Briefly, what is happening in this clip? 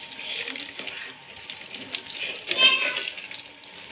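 Kitchen tap running into a stainless steel sink, the stream splashing on a plastic basin as it is rinsed.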